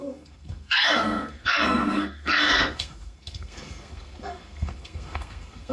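A dog barks three times in quick succession, starting about half a second in; each bark is loud and lasts about half a second.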